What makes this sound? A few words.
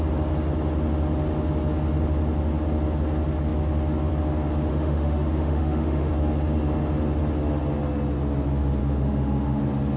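airboat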